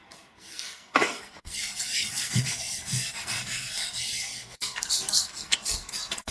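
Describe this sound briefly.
Ceramic bowls and plates clinking and clattering as they are stacked, with chopsticks knocking against them in scattered, separate hits.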